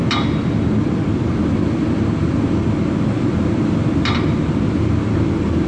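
Two sharp metallic clinks about four seconds apart, a steel bar knocking against race-car roll-cage tubing, over a steady low hum.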